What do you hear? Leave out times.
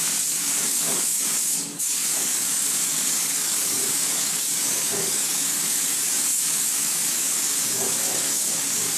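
Gravity-feed automotive spray gun hissing steadily as compressed air atomises clear coat onto the car body.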